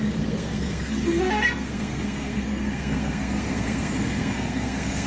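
A vehicle or machinery engine running steadily with a low hum. A brief, sharply rising whistle-like tone sounds about a second in.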